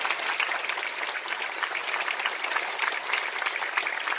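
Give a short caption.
An audience applauding: many people clapping at once, breaking out suddenly and holding steady.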